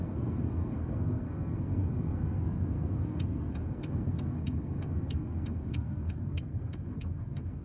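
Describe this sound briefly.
Car cabin noise of a car driving, engine and tyre rumble.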